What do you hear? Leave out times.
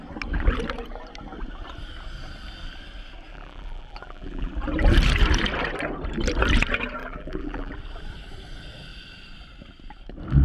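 Scuba diver breathing underwater through a regulator.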